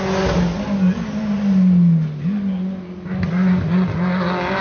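A Bastos-liveried Ford competition car's engine driving hard past at full throttle. The engine note falls away about two seconds in and picks straight back up, then dips briefly a few more times as the driver lifts and changes gear.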